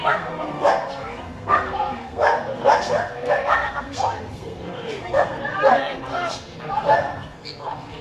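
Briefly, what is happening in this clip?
Voices of a crowd talking in a street, with a dog barking in short repeated bursts throughout.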